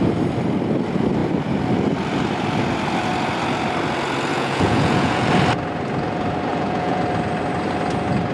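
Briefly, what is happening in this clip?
2023 John Deere 5075E tractor's three-cylinder turbo diesel engine running as the tractor drives.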